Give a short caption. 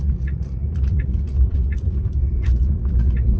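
Car driving, heard from inside the cabin.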